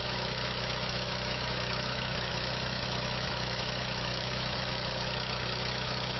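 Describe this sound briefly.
Honda GX340 single-cylinder gasoline engine of a Multiquip GA6HB 6 kW portable generator running.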